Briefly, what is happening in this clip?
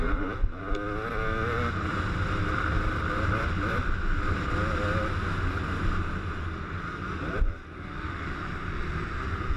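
KTM SX250 two-stroke motocross engine revving hard and easing off again and again, its pitch climbing and dropping with the throttle and gear changes.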